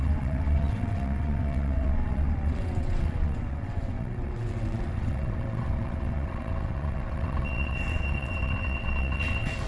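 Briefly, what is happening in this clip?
Street traffic around an idling Scania K320UA articulated diesel bus, with a steady engine hum.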